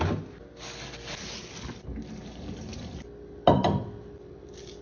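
A fridge door pulled open, then a tap running water in a steady hiss for about two seconds. About three and a half seconds in comes a sharp metallic clank, the loudest sound, as a stainless steel pot of water is set down on the stone counter.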